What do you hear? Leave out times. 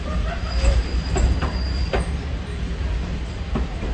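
Railroad car wheels rolling on the track.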